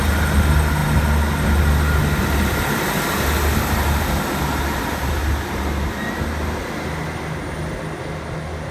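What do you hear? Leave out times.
Class 158 diesel multiple unit pulling away under power, its underfloor diesel engines giving a low throb over the rumble of the wheels, with a thin high whine.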